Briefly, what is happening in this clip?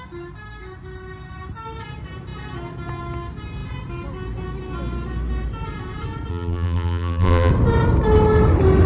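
A bus's telolet horn plays a rapid, changing run of tooting notes over a low diesel engine rumble.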